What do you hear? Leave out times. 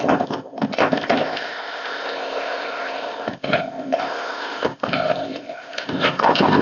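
Glass marbles rolling along cardboard tracks of a marble run, with many quick clicks and knocks as they strike the track walls, parts and each other.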